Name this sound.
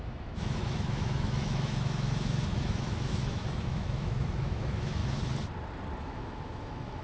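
street traffic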